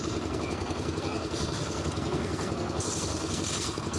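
Engine-driven concrete mixer running steadily as its drum churns the mix, with a rushing noise about three seconds in.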